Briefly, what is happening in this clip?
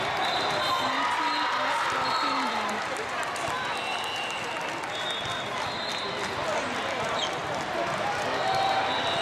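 The general din of a busy indoor volleyball hall: many overlapping voices of players and spectators across several courts. Through it come volleyballs bouncing and being struck, and short high squeaks of sneakers on the court.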